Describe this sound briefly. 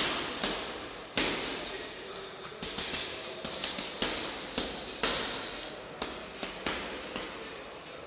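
Boxing gloves punching a heavy bag.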